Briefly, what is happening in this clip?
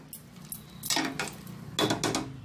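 Steel spoon clinking and scraping against the inside of a metal pressure cooker pot while its contents are stirred.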